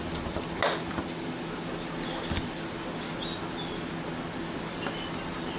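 An automatic centre punch firing once against the steel wing panel with a single sharp click about half a second in, popping a mark for a drill hole through a paper template.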